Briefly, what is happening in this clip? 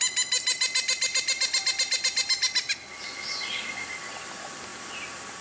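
Pileated woodpecker calling.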